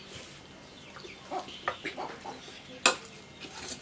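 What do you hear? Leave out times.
Steel spoons clinking against stainless-steel serving bowls and plates, a scatter of sharp clinks, with chickens clucking in the background.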